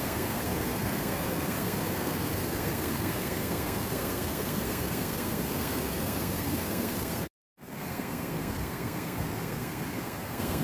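Loud, steady rush of water cascading over mossy travertine steps of a small waterfall. It cuts out for an instant about seven and a half seconds in and resumes slightly quieter.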